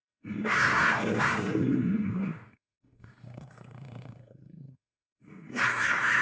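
Leopard roaring: two loud calls of about two seconds each, with a quieter call between them.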